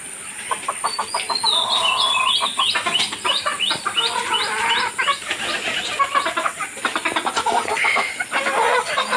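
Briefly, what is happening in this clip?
Chickens clucking on and off.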